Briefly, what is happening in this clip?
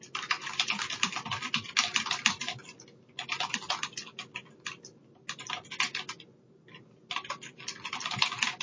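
Typing on a computer keyboard: quick runs of keystrokes broken by several short pauses.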